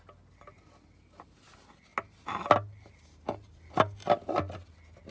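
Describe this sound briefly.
Irregular metal clicks, knocks and scrapes of hand work on an engine's timing chain cover: the cover seated over the crank and its bolts threaded in by hand.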